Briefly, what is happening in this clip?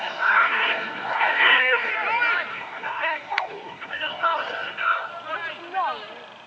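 Shouting and calling voices of rugby league players and touchline spectators during play, too distant or overlapping to make out words.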